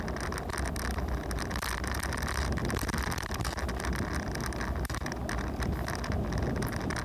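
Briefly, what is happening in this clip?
Scooter without suspension rolling along a road, its wheels' rumble broken by frequent small rattles and knocks from the bumps. Wind buffets the microphone.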